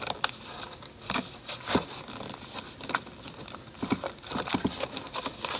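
Hard clear plastic packaging of a Fidget Cube being pried and twisted open by hand: irregular plastic clicks, creaks and scrapes.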